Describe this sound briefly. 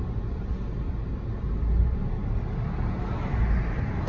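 Road and engine noise heard inside the cabin of a 2013 Honda CR-V driving slowly: a steady low rumble.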